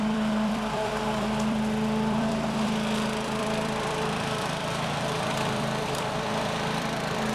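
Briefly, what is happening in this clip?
A lawn mower motor running steadily at an even pitch.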